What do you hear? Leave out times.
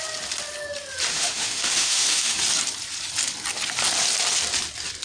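Grapevine leaves rustling and crinkling as they are handled and brushed past, with a few sharp clicks.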